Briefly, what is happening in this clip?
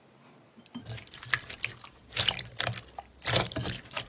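Glossy slime being pressed and kneaded by hand, making wet, sticky clicks and pops. A couple of single pops come first.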